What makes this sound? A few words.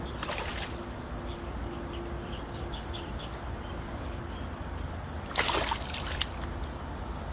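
fish splash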